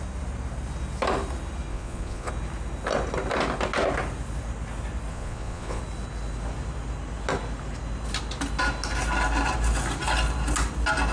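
Wet cloth and sponge wiping and scrubbing the plastic housing of a water dispenser: scattered knocks and taps against the plastic, and a busier stretch of rubbing about two thirds of the way in, over a steady low hum.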